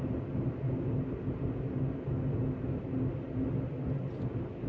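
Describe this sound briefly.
Inside the cab of a Class C motorhome cruising steadily on a paved road: the Ford Triton V-10 engine's even drone with a low steady hum, over tyre and road noise.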